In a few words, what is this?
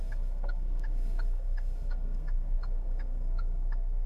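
turn signal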